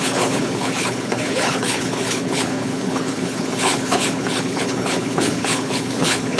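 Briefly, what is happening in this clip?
Chalk writing on a blackboard: a run of short, irregular scratches and taps as the chalk forms each stroke.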